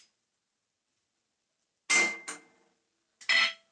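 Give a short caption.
Kitchen utensils being handled: a run of small clicks and taps.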